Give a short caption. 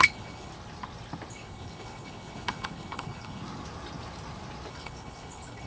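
Water dripping after a night of rain: irregular single drops landing close by, a few much louder than the rest.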